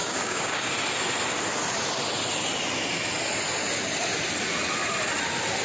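Steady rush of a waterfall and stream, an even noise with a high hiss over it that stays level throughout.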